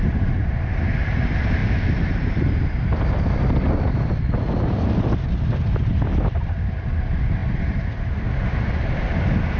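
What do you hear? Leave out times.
Wind rushing over the microphone of a camera on a bicycle being ridden, a steady loud rumble.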